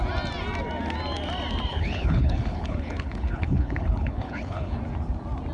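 Many distant voices of players and spectators talking and calling out across an open field, with a brief steady high tone about one and a half seconds in and a few low bumps on the microphone.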